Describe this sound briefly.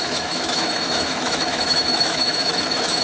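Atlas metal lathe running under power while a boring-bar threading tool cuts an internal thread in a steel bore: a steady mechanical running noise with a thin, high, steady whine.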